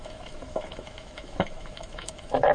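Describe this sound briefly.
Underwater sound picked up by a diver's camera: muffled water movement with many scattered faint clicks.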